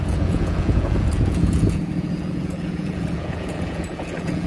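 Dodge Ram 3500 pickup with a turbo Cummins diesel, heard from inside the cab while driving slowly on a bumpy dirt road: steady engine drone with road rumble and short rattling clicks.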